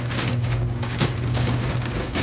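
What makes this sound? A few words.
spray gun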